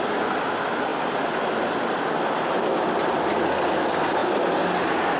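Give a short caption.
Steady rushing noise of street traffic.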